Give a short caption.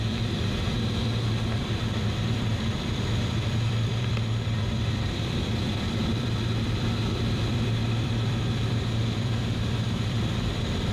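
Avro Lancaster bomber in cruising flight: its four Merlin V12 piston engines and propellers make a loud, steady, deep drone with a strong low hum.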